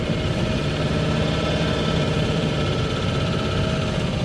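Goggomobil T700's air-cooled flat-twin engine running steadily while the car is under way, heard from inside the small cabin along with tyre noise on a wet road.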